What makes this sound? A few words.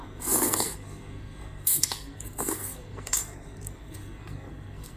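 eating noodles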